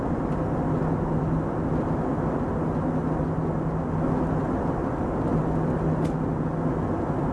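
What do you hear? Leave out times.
Steady cabin roar of an Airbus A321-231's IAE V2500 turbofan engines and airflow, heard from a window seat beside the engine in flight, with a low hum running under it that wavers slightly.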